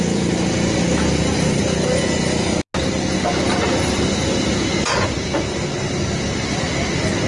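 A motor vehicle engine running steadily with a low drone. There is a sharp knock about two-thirds of the way through, and the sound cuts out for an instant a little before halfway.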